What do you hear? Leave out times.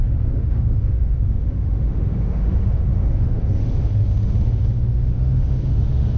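Motorcycle engines running in a large motorcycle parade, a steady low rumble.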